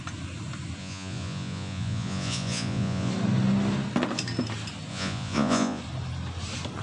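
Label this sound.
gear puller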